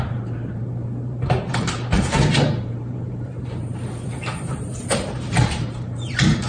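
A house door being opened and shut, with several knocks and thuds and a few footsteps, the loudest thuds close together near the end, over a steady low hum.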